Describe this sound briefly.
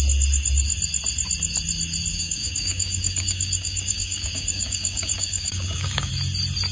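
Chorus of crickets and other insects trilling steadily at several pitches, one of them in a fast, even pulse, with a low rumble underneath.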